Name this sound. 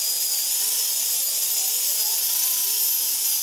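buffer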